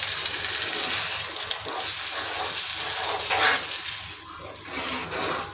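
Wooden spoon stirring wet semolina and sugar in a nonstick frying pan, a soft sizzle with scraping strokes that fades toward the end.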